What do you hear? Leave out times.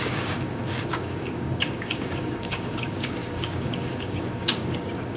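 Close-miked eating of buttered corn on the cob: irregular crisp bites as kernels are pulled off the cob, with wet chewing and mouth clicks.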